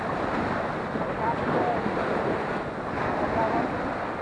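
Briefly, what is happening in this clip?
Small sea waves breaking and washing up a sandy beach in repeated surges, with wind buffeting the microphone.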